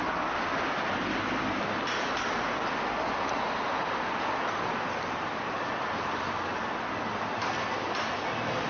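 Street traffic: cars driving past and over the level crossing, with steady road and tyre noise and a few short sharp knocks.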